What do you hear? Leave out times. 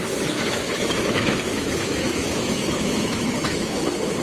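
Small motorised rail trolley passing on the track, its motor running and its wheels clattering over the rail joints.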